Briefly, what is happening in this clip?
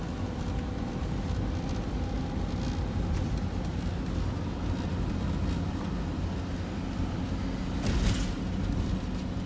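Road vehicle driving at a steady speed: a continuous low drone of engine and tyres.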